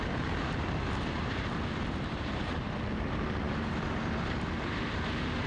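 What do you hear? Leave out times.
Yamaha YZF-R1 sport bike riding at highway speed: a steady rush of wind over the microphone, with the inline-four engine running underneath at a steady pitch.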